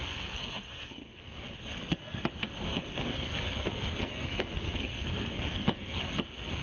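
Steam locomotive running, heard from inside the cab: a steady hiss over a low rumble, with several sharp metallic knocks, two close together about a second apart near the end.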